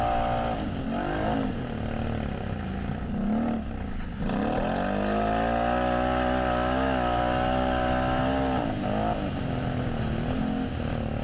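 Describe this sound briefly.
Racing quad engine revving hard, its pitch climbing and falling again and again as the throttle is opened and shut through the track.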